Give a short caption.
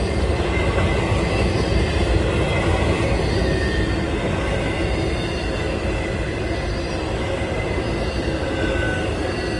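Intermodal freight train's well cars and container cars rolling past close by: a steady rumble of steel wheels on rail with a regular clicking beat.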